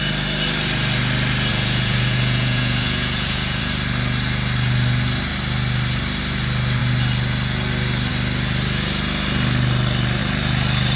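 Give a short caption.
Husqvarna riding lawn tractor's engine running steadily under load as its mower deck cuts tall dry grass.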